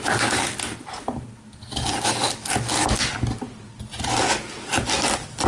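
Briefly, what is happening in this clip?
Chef's knife cutting a peeled carrot on a wooden cutting board.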